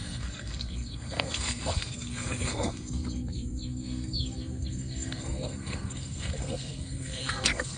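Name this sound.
bird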